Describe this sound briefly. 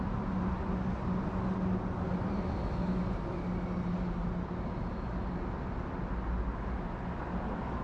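Steady hum of city road traffic.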